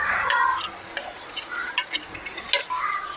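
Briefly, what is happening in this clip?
A metal fork scraping and tapping against a plate as shredded boiled chicken is pushed off it into a plastic bowl: irregular sharp clicks with softer scraping between them.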